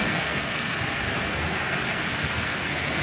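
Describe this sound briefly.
Cars driving through deep floodwater on a street, their tyres throwing up spray in a rushing wash, with heavy rain.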